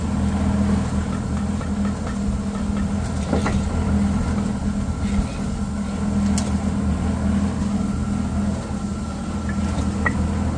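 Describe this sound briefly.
Small motorbike engine running steadily under way, a constant low drone with a few faint clicks and rattles.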